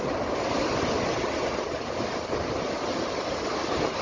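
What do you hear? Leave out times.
Heavy typhoon-driven surf breaking continuously: a steady rush of crashing waves and foam, with wind buffeting the microphone in uneven gusts.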